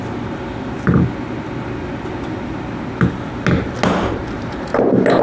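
Mallet striking a snap-setting tool on a single cap rivet over a small steel anvil: single sharp strikes a second or two apart, then a quick run of louder strikes near the end. The rounded tip of the setter is splitting the rivet barrel open and flattening it around the leather.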